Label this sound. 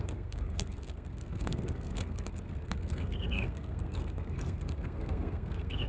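bird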